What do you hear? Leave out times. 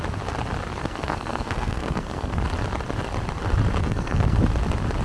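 Steady rain falling and pattering on surfaces.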